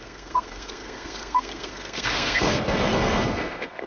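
Short, single-pitched beeps about a second apart over a low hiss. Then, a bit over two seconds in, a loud burst of rapid automatic gunfire that lasts under two seconds and stops sharply.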